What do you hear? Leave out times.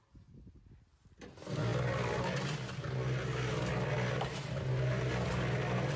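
A steel trowel scraping and knocking in the drum of a Harbor Freight electric cement mixer full of wet concrete mix.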